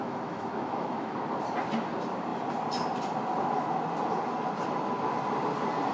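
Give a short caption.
A train running on elevated track, heard from inside the carriage.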